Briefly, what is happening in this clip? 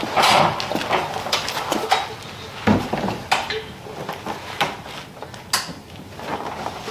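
Hand tools working the rear subframe bolts under a car.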